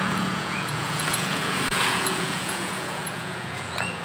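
Steady road-traffic and motor-vehicle noise from the street, with a light tap about four seconds in.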